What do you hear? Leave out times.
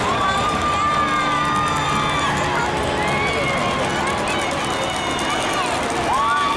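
Parade crowd: many voices talking and calling out at once, a steady hubbub of overlapping speech with no single voice standing out.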